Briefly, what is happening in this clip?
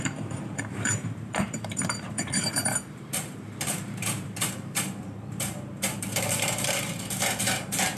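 Squier bass guitar strings and tuning machines being handled and turned: a long run of irregular clicks, taps and rattles.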